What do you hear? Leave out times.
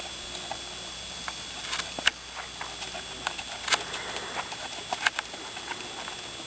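A ridden horse's hoofbeats on sand arena footing.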